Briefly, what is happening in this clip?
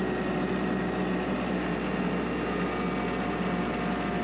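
Kubota L3940 tractor's diesel engine running.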